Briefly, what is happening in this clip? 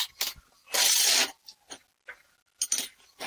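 Light clinks and taps of steel flat-bar pieces being handled and set down on a steel work table, in scattered small clusters.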